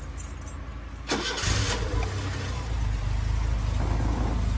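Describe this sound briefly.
Ford Corcel's four-cylinder engine started with the ignition key and running.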